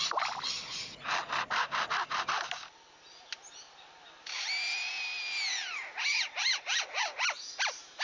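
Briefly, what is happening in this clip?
Superb lyrebird mimicking man-made sounds: fast runs of sharp clicks like camera shutters and motor drives, and steady buzzing stretches like a chainsaw or power tool, with a few arching whistled notes between them.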